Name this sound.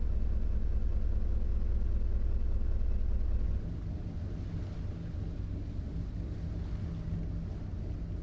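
ferry engine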